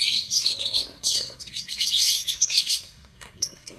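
Caged lovebirds singing in a dense, rapid, high-pitched twittering chatter that runs for about three seconds, then a short lull and a few brief calls near the end.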